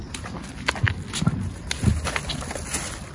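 Footsteps on asphalt at a slow walking pace: a string of light scuffs and clicks from shoes on the pavement.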